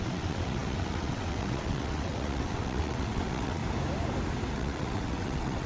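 Steady, even rush of the Horseshoe Falls' cascading water.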